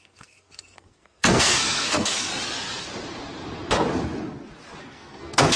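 A line of shoulder-fired RPG rocket launchers being fired: four sharp, loud blasts, the first about a second in, each trailing off in a long echoing rumble.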